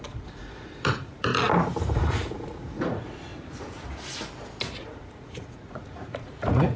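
A screwdriver scraping and prying packed dust out of the fan inlet of a small Hoover vacuum cleaner's motor, in a string of short scratches and knocks, the loudest about a second in. The fan, which should spin freely, is clogged with dust.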